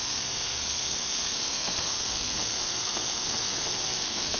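Steady, even background hiss with a few faint soft ticks; no distinct sound of the coop or its wheels stands out.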